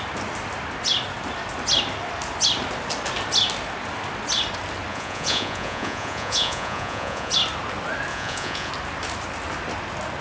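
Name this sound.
sparrow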